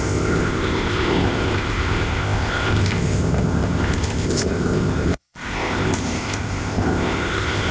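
Honda C90's small single-cylinder four-stroke engine running steadily while riding a rough dirt track, with a few light knocks along the way. The sound cuts out completely for a moment a little past halfway, then resumes.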